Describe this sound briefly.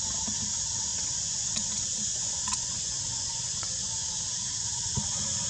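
Steady high-pitched drone of a forest insect chorus, with a low rumble underneath and a few faint clicks.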